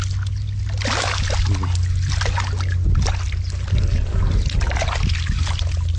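Hands splashing and sloshing through shallow muddy water and mud, groping for catfish, in irregular bursts over a steady low hum.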